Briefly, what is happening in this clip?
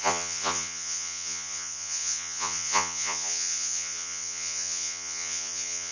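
Steel spoon knocking and scraping against a steel karahi while stirring thick meat gravy.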